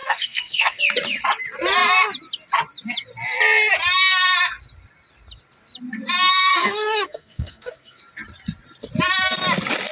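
Goats bleating: about four quavering calls, with light clicks and rustles in between.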